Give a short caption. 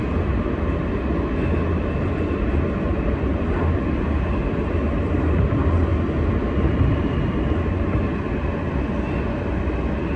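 Kawasaki R160B subway car with Alstom propulsion running on the track: a steady, loud rumble with a faint steady whine over it.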